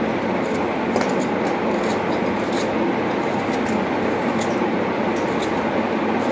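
Kitchen knife cutting a peeled, frozen tomato into small pieces, with light scattered clicks and scraping over a steady background hiss.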